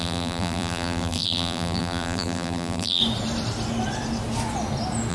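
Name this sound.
bird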